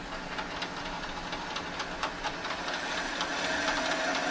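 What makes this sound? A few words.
lathe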